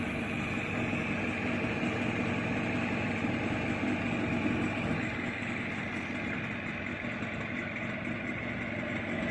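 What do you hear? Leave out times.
Tohatsu M12A two-stroke outboard motor running in a test tank.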